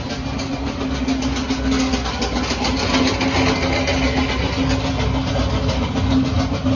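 A steady mechanical hum: one constant low tone over a continuous rushing noise, like a motor running, with the noise swelling a little near the middle.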